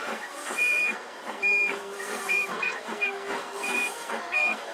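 Steam locomotive working hard as it approaches, its exhaust beating in loud, hissing chuffs about once a second.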